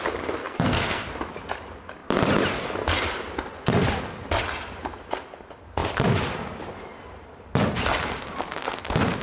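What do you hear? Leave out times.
Aerial fireworks display: shells launching and bursting in a rapid, uneven series of bangs.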